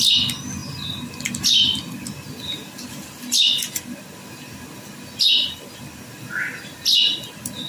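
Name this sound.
bird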